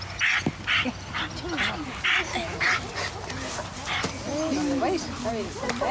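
Police service dog barking in a quick series of sharp barks, about two a second, through the first three seconds, with children's voices faintly behind.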